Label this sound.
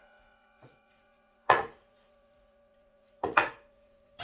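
wood handling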